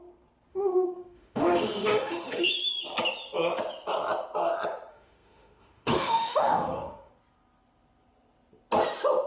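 A man coughing and choking on corn in a long fit: a quick run of harsh coughs, two more after a moment, a short pause, then coughing again near the end. It opens with a couple of short pitched vocal sounds.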